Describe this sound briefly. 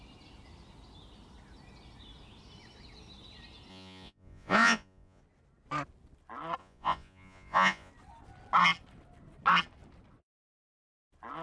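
White domestic geese honking.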